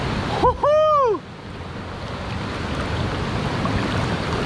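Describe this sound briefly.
Fast river running high after heavy rain, a steady rush of water.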